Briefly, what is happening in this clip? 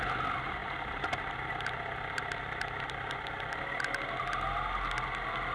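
Kawasaki ZX-10R's inline-four engine running under way.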